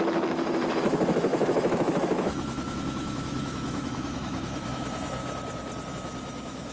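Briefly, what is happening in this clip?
Helicopter running.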